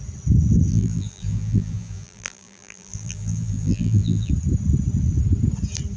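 Gusty wind rumbling on the phone's microphone, dropping out briefly about two and a half seconds in, with a few faint high chirps.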